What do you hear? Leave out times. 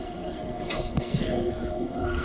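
A short, loud knock-like bump with a scraping edge.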